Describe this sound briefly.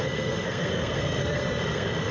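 Portable gas burner running under a pot of fish soup at a full boil: a steady roar with bubbling.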